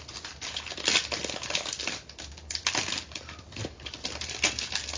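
Foil wrapper of a 2022 Topps Series 1 baseball card pack crinkling and tearing as it is ripped open by hand, in many irregular crackles.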